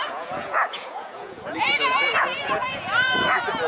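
A dog barking and yelping with long, high, drawn-out barks, two of them in the second half.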